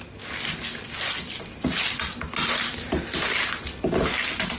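Hand kneading and squeezing raw lamb mince mixed with ghee, herbs and spices in a stainless steel bowl: irregular wet squishing strokes that grow louder about two seconds in, with one sharp click about halfway.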